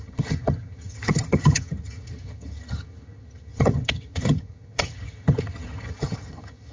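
Split firewood logs knocking and clunking against each other as they are picked off a woodpile and gathered in the arms. The knocks come in irregular clusters, thickest about a second in and again around three and a half seconds in, with footsteps on the forest floor.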